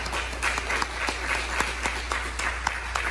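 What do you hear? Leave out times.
Congregation applauding with a quick patter of many hand claps.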